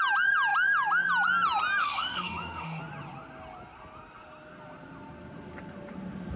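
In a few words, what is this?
emergency siren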